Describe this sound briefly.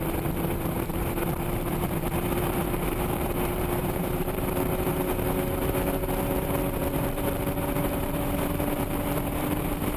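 Peugeot RCZ R's 1.6-litre turbocharged four-cylinder engine heard from inside the cabin, pulling hard at full throttle in one gear. Its pitch climbs slowly and evenly as the car accelerates from about 115 to 225 km/h, with no gear change.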